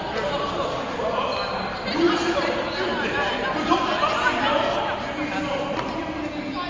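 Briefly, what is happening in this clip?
Players and coaches talking indistinctly over one another in a reverberant school gymnasium during a stoppage in play.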